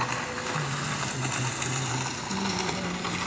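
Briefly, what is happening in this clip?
Rubbing and rustling of a handheld phone being carried while walking.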